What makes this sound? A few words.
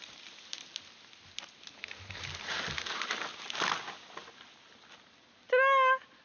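tractor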